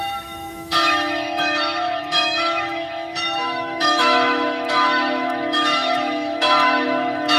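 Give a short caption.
Church bells ringing.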